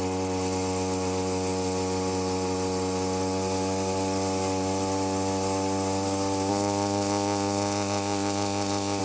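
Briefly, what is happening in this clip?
Small 3 hp outboard motor running steadily under way.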